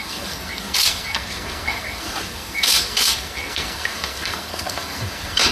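Four sharp clicks, one about a second in, a close pair around three seconds and one near the end, over a run of faint, short, high chirps.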